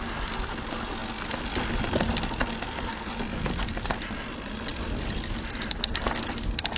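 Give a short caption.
Santa Cruz Bronson mountain bike ridden along a dirt trail.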